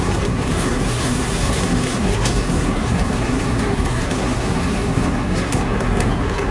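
Eggs frying in a nonstick pan: a steady crackling sizzle, with a faint steady low hum underneath.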